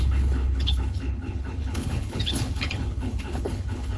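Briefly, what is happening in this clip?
Small aviary finches giving several short, high cheeps scattered through.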